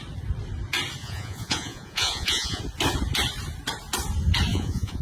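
Rattan fighting sticks clacking against each other in a Sumbrada partner drill: about ten sharp, uneven clacks, roughly two a second.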